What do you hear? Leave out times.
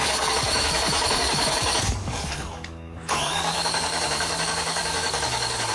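A 5.3 LS V8 being cranked on its starter with starter fluid in the intake, still hard to start: the starter whine rises and the engine turns over with an even pulsing beat.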